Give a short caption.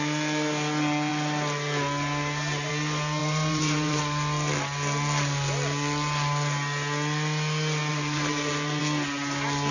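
Poulan Pro 25cc two-stroke string trimmer running at high speed while cutting weeds.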